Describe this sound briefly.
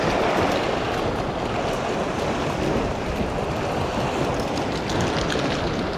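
Sea waves washing against rocks, with wind buffeting the microphone; a steady, even wash without breaks.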